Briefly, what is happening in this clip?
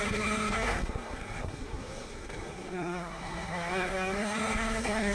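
A 125cc two-stroke KZ shifter-kart engine heard from on board, running at high revs. Its pitch falls as the kart slows for corners.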